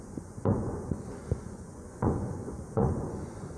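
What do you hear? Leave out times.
Aerial firework shells bursting.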